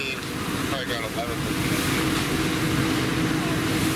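Fire engine pump running with a steady hum while a hose line flows water, the rushing noise growing louder about two seconds in. Brief voices are heard in the first second or so.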